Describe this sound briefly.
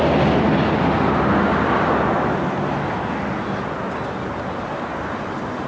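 Ford dump truck's engine running steadily while its hydraulic dump bed lowers.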